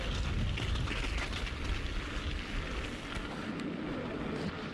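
Wind rumbling on the microphone of a camera riding along on a moving mountain bike, with a few light clicks and rattles. The low rumble eases after about three and a half seconds.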